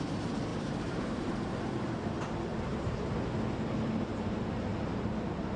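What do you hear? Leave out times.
A long passenger train rolls slowly into the platform.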